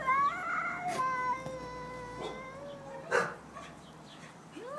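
Two domestic cats yowling at each other in a territorial standoff: one long, wavering, drawn-out yowl, a brief sharp noise about three seconds in, and a second yowl that starts low and rises near the end. These are warning calls between rival cats.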